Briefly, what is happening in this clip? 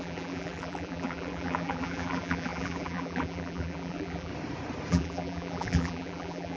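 Creek water rushing steadily, with water sloshing in a plastic bucket as a sluice mat is rinsed out and the bucket is emptied into a gold pan.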